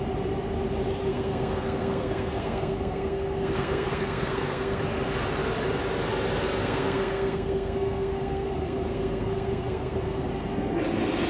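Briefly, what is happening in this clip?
Shoe finishing machine running with a steady hum as its brush and buffing wheels spin.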